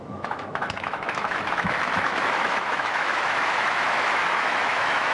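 Audience applauding: a few scattered claps about half a second in that swell into steady, dense applause.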